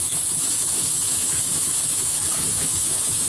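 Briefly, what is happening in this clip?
A steel plane blade being rubbed back and forth on a wet sintered diamond sharpening plate to flatten its back: a faint steady scraping under a constant hiss.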